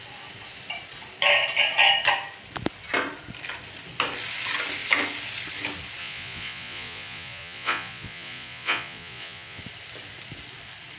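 Vegetables and paneer frying in oil in a kadai, sizzling, while a metal spatula stirs them and scrapes against the pan in short strokes. The loudest scraping comes about one and a half to two and a half seconds in.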